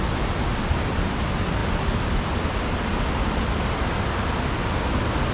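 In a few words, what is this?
waterfall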